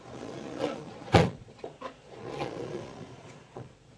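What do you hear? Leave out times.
Cabinet doors and drawers being opened and shut while things inside are rummaged through.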